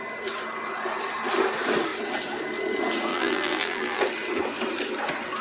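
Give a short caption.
Robomann 361 robot vacuum running: a steady high whine over a lower motor hum, with scattered clicks and ticks as it moves.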